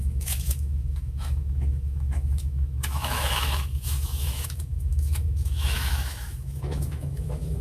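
Masking tape being peeled off the edges of watercolour paper, in a few drawn-out rasping rips with pauses between. A steady low hum runs underneath.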